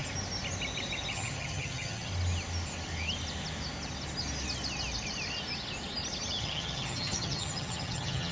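Small birds chirping and trilling steadily over open-air background noise, with a low rumble of wind on the microphone swelling twice.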